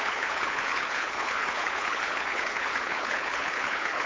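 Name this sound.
audience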